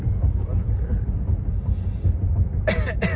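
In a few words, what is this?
cough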